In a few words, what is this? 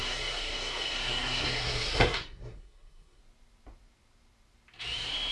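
cordless drill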